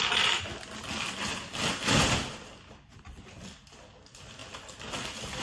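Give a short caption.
Coins clinking and clattering as they are handled and dropped.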